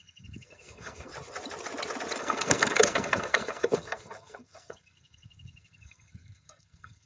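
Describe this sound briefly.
Small single-cylinder diesel engine on an irrigation water pump being hand-cranked in two attempts. Each attempt speeds up into a loud, fast rattle of knocks.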